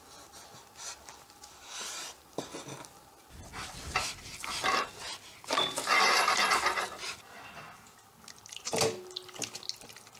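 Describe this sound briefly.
Kitchen knife cutting raw beef heart and offal on a wooden cutting board: irregular knocks of the blade on the board and rustling of gloved hands, with some clatter of steel bowls.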